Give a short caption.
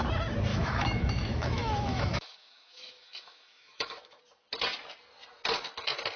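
Skateboard clacks over steady outdoor noise and voices.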